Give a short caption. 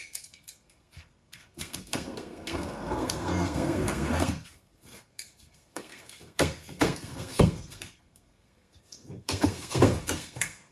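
Packing tape being slit with scissors along the top seam of a large double-corrugated cardboard box, with the cardboard flaps rustling and knocking as they are handled.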